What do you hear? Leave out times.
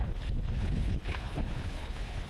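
Wind buffeting a helmet-mounted camera's microphone during a mountain bike ride on a dirt singletrack, with tyre and trail rattle underneath.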